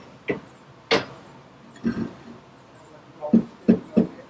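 Two sharp knocks about half a second apart from work on a John Deere 457 round baler's top roller, then a few short bursts of voice near the end.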